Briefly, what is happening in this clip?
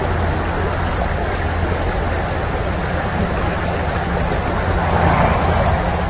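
Creek water running, a faint steady rush with small scattered high drips.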